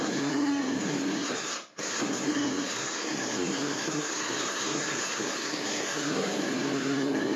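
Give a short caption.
Cordless power saw cutting through the wooden door-frame header, its motor running steadily under load.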